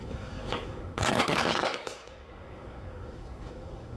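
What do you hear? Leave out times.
Small category 1 firework going off: one quick tick.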